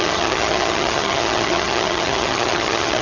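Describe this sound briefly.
Steady background hiss with a low, constant hum, unchanging throughout, with no distinct sounds standing out.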